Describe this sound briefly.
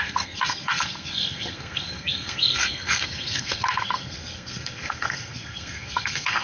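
Birds chirping in the background, with scattered light clicks and taps from a knife cutting and handling pomelo segments over steel bowls.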